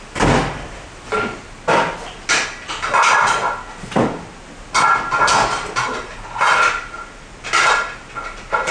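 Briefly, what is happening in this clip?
A baby banging a small metal pan on a kitchen floor and against a plastic colander: irregular clanks and knocks, some with a short metallic ring.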